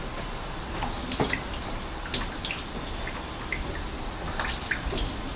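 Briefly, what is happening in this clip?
Salt-water brine dripping and trickling from a bowl of salmon eggs into a kitchen sink as the eggs are strained off by hand.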